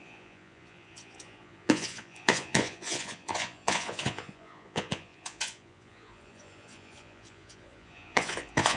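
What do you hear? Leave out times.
Metal spoon scraping and clinking against a bowl while it scoops up leftover rice-and-tomato filling. The clinks come in two bursts of quick strokes.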